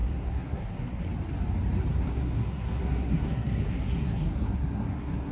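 Street traffic on wet roads: a steady low rumble with tyre hiss that swells midway through as a car goes by.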